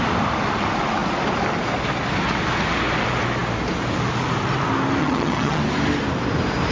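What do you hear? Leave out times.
City street traffic with trams running on the rails: a steady mix of car and tram running noise and low motor hum.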